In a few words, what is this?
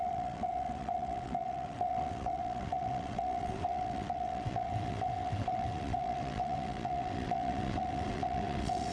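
crossing bell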